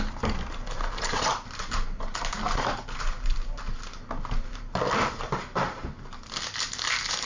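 Hands opening an Upper Deck hockey blaster box and tearing into its foil-wrapped card packs: irregular crinkling and ripping of cardboard and wrappers, loudest about five seconds in and busiest near the end.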